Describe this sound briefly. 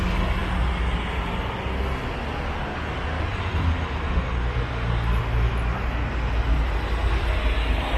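Steady street noise heard from a moving bicycle: a low rumble of wind on the camera's microphone over city traffic.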